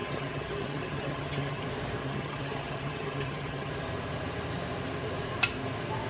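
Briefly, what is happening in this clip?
Metal tongs serving stir-fried noodles from a wok into a ceramic bowl: a couple of faint taps.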